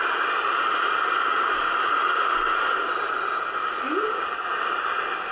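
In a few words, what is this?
noise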